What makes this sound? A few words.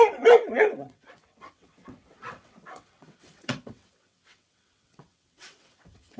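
dog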